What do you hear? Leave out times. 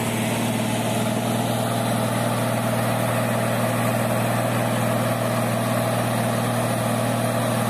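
Heavy diesel engines of a loaded timber truck and a crawler bulldozer working a hill climb under load.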